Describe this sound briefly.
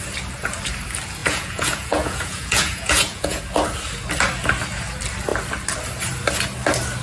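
Wooden spatula scraping and knocking against a metal wok as a thick minced prahok ktiss mixture is stirred, with a soft frying sizzle underneath. The knocks and scrapes come irregularly, several in quick succession at times.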